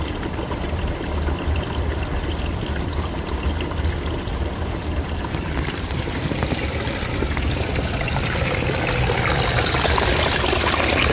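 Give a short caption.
Hot spring water trickling and pouring steadily.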